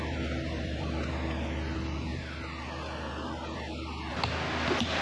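Steady low hum and hiss of room background noise, cut off for an instant just after the start, with two sharp clicks about half a second apart near the end.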